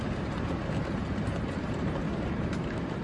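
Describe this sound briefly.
Heavy rain pouring steadily, heard through a window, with scattered drops ticking faintly.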